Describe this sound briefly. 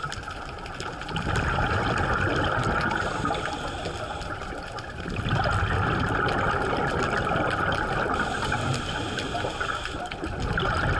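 Underwater sound of a diver breathing through a scuba regulator.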